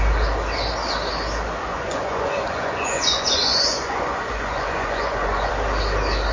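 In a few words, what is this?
songbird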